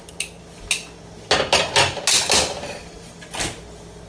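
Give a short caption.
Metal fork clinking and scraping on a plate while twirling spaghetti.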